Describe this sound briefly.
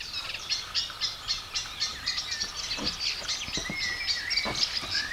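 Evening chorus of many birds chirping and singing at once.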